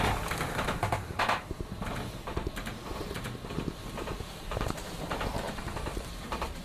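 Whiteboard eraser rubbing across a whiteboard in uneven strokes, with knocks and rustling from someone shifting in a swivel chair; a sharp knock about one and a half seconds in.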